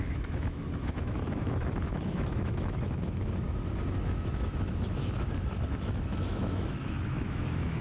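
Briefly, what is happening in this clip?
Rental go-kart engine running at speed on track, heard from onboard with wind rushing over the microphone.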